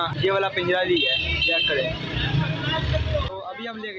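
A motor vehicle's engine running close by, a steady low rumble that cuts off suddenly about three and a half seconds in.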